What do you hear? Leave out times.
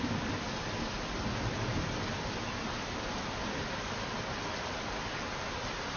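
A thunderclap over steady rain.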